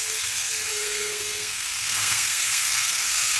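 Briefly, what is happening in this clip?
Chicken drumsticks frying in hot oil in a grill pan.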